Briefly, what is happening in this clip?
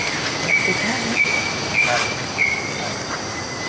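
Forest ambience: a steady high insect drone.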